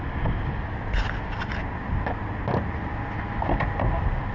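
A string of sharp clicks and light knocks from hand tools and plastic engine-bay parts being handled, as the plastic air intake housing is worked loose and lifted, over a steady low background rumble.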